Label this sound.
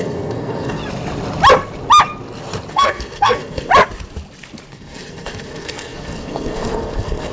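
dog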